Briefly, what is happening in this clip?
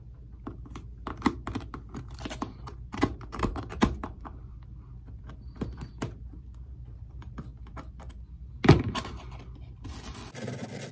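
Small hand tools working a corroded metal model-train truck. First a knife scrapes out corrosion in a busy run of fine scrapes and clicks.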